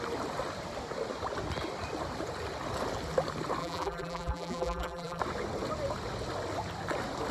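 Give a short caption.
Lazy-river water lapping and sloshing steadily around floating inflatable tubes, with a few short louder splashes or knocks.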